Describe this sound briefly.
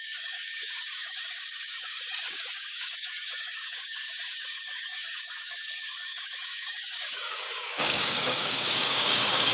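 Steel all-thread rod being cut and dressed with abrasive power tools.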